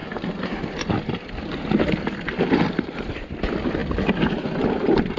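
Mountain bike rolling down a rocky singletrack: tyres crunching over loose stones and the bike rattling, with sharp knocks as the wheels hit rocks.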